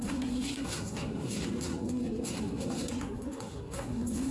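A deck of cards being shuffled and handled, a card slid out by hand: a run of soft flicks and rustles, over a faint steady hum.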